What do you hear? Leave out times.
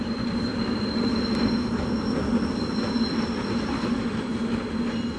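SEPTA Silverliner IV electric commuter train rolling slowly into the station over curved track and switches, its wheels squealing in thin high tones over a steady low hum.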